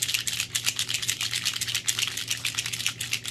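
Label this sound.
paint bottle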